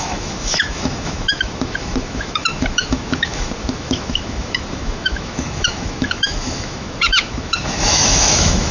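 Dry-erase marker squeaking on a whiteboard in many short, quick strokes as words are written, faint.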